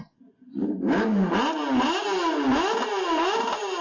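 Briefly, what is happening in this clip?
Kawasaki ZX-10R's inline-four engine revved in repeated throttle blips.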